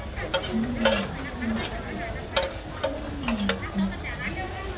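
Two metal spatulas scraping and clacking on a large flat steel frying pan as pad thai noodles are tossed and stir-fried, over a steady sizzle. Several sharp scrapes stand out.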